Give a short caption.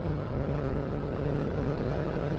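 Motor scooter engine running through a newly fitted aftermarket racing silencer while riding.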